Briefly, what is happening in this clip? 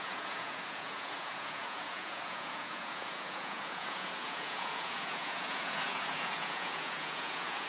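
Marx tinplate toy diesel locomotive in New Haven colours running on tinplate track.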